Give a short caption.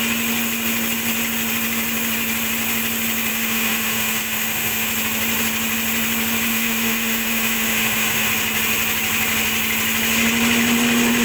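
Large sawmill band saw running with a steady hum over a noisy rush as its blade cuts a log.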